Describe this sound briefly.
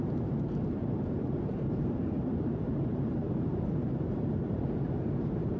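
Steady low roar of a Boeing 737-700's CFM56-7B jet engines and airflow heard inside the passenger cabin, with a faint constant hum under it.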